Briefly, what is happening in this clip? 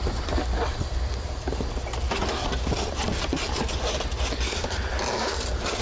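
A cardboard shipping box being opened and the styrofoam liner and plastic fish bags inside handled: continuous rustling and crinkling with many small clicks, over a steady low hum.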